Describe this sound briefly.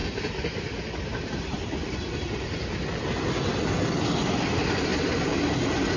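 Empty railroad flatcars of a long freight train rolling past at speed.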